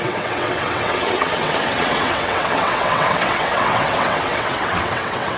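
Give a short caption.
Model railway diesel locomotive and coaches running on the track, the motor and wheels humming and rumbling.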